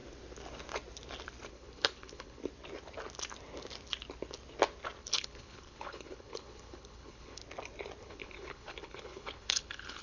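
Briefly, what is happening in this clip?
Biting and chewing crispy fried chicken wings, with many sharp crunches of the breading coming at irregular intervals.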